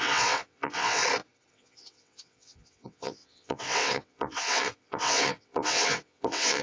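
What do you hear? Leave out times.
A small wooden box sanded by hand on a sanding block, in short back-and-forth strokes. It comes in two runs of about five strokes each.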